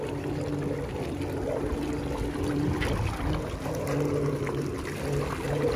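Aiper cordless robotic pool cleaner running in shallow water, a steady motor hum under the splash and churn of the water it pumps up off its top. The splashing grows louder near the end.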